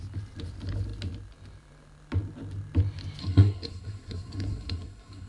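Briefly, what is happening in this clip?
Hex bit driver unscrewing the steel scope-ring cap screws, with the ring caps and aligning guides being lifted off. Scattered small metal clicks and scrapes.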